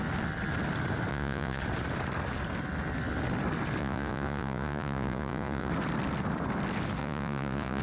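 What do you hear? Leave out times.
Onboard sound of a Yamaha R15 V3's 155 cc single-cylinder engine accelerating hard up through the gears, with heavy wind rush over the microphone.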